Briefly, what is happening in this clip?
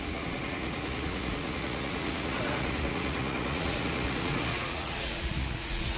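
Steady engine noise.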